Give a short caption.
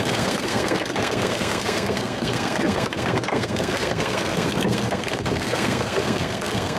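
Hail and heavy rain pelting a vehicle, heard from inside the cabin: a dense, steady clatter of hard stones striking the roof and windshield over the hiss of the rain.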